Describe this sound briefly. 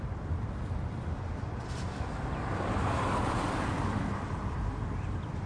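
Street ambience of road traffic.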